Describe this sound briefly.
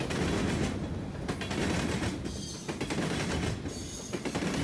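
Freight train tank cars and covered hoppers rolling past close by, their steel wheels clattering over the rails and a junction switch in a steady repeating rhythm as each truck passes.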